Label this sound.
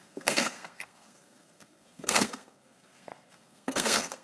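snow shovel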